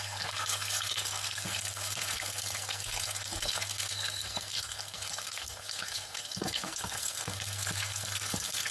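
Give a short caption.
An egg frying in hot oil.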